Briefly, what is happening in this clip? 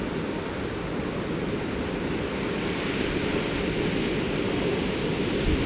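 Steady rushing noise of wind and water.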